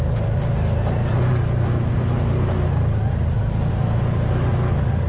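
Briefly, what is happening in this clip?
UTV engine running steadily under way on a dirt track, heard from on board as a continuous low drone.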